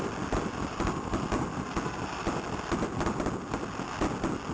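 Aerial fireworks shells bursting in a rapid barrage of bangs, several a second.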